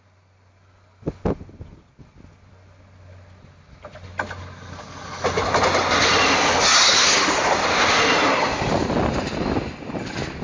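PESA SA133 diesel multiple unit (railbus) approaching with a steady low engine hum that slowly grows. From about halfway it passes close by, loud with wheel and engine noise, and sharp clicks of the wheels over the rail joints come near the end.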